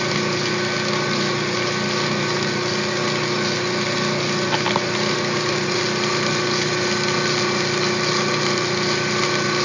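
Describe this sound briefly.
Atlas 10D metal lathe running steadily, its electric motor and belt drive giving an even hum with several steady tones, the spindle turning at about 130 RPM on the lowest belt speed without back gear.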